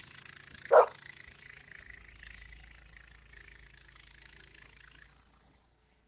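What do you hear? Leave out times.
Dog barking.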